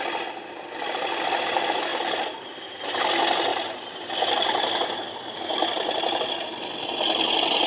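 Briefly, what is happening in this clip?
Factory-fitted DCC sound decoder in an Accurascale Class 37 model locomotive playing its English Electric diesel engine through the model's small speaker.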